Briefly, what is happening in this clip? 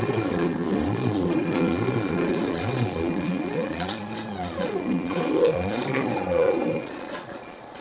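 Stepper motors of a 3D-printed uStepper robot arm whining through a run of moves, each tone rising in pitch as a motor speeds up and falling as it slows, several overlapping.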